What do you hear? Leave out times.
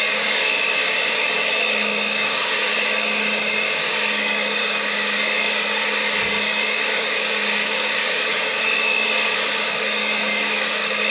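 Electric hand mixer running steadily at one speed, its beaters whipping boiled potatoes and butter into mashed potato in a stainless steel saucepan. The motor hums and whines without a break.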